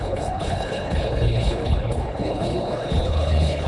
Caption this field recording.
Windsor Lancers Women's basketball home opener at the St. Denis center. I put my camera down and walked away. I think the sound really brings in the atmosphere of the game